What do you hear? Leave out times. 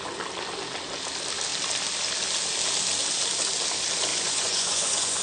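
Papdi (rounds of maida and semolina dough) deep-frying in hot oil in a kadhai.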